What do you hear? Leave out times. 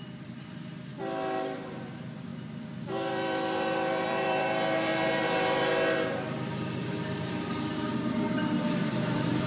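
Diesel locomotive air horn sounding a chord of several notes.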